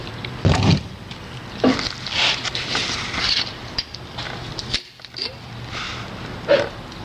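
Paint can, stir stick and plastic mixing cup being handled on a workbench: a dull thump about half a second in, a stretch of scraping and rustling, small clicks, and a sharp knock near the end.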